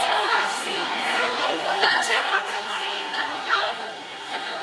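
Many voices chattering at once, a loud overlapping hubbub of conversation with no single voice standing out.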